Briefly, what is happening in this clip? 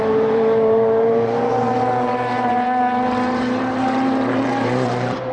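Several race car engines accelerating hard as the cars pass in a race, their notes climbing through the gears with a drop at each upshift, several cars overlapping.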